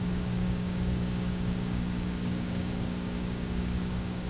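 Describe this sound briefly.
Steady electrical mains hum with a stack of overtones under a constant loud hiss: noise on the recording's audio line or tape, not sound from the scene.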